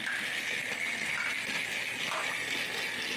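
Battery-powered Trackmaster Thomas toy engine running along plastic track: a steady electric motor whir with wheel rattle, and three sharp clicks about a second apart.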